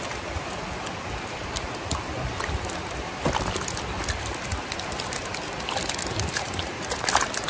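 Creek water running steadily around a keep basket set in the stream, with the splashes of river fish thrashing in the basket, two louder splashes about three seconds in and near the end.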